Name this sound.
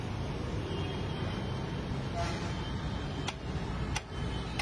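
deep frying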